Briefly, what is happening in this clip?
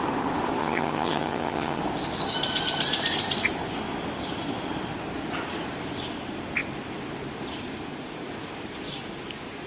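Outdoor background noise that slowly fades, with scattered short bird chirps.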